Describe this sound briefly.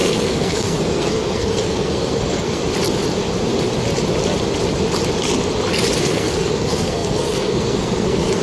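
Steady rush of water pouring through a weir's sluice gate.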